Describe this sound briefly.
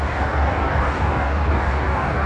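Wind blowing on the microphone over steady road-traffic noise.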